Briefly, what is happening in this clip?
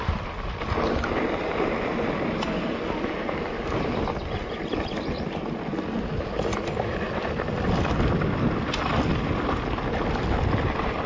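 Wind rushing over the microphone of a camera riding on an electric mountain bike on a rough stony track, with knocks and rattles from the bike as it rolls over rocks.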